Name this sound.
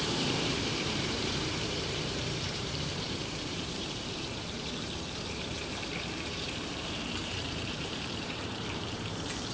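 frying steak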